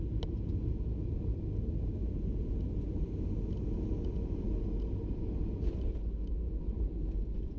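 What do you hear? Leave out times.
Cabin noise of a Boeing 737-800 landing.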